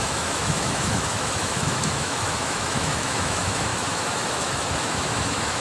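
Heavy rain pouring down in a squall, driven by strong wind: a steady, even hiss.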